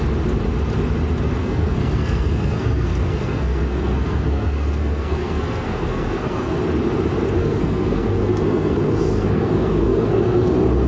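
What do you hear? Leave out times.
Dash 8-400's Pratt & Whitney PW150A turboprop and propeller running, heard from inside the cabin as a steady low drone.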